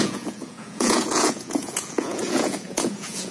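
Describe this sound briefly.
Clear plastic wrap around a parcel crinkling and crackling as a hand presses on it and turns it over: irregular rustles and sharp crackles.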